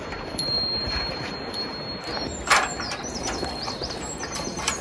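Footsteps of hikers going down a steep mountain trail, with a few sharp footfalls spaced a couple of seconds apart and high chirping calls in the background.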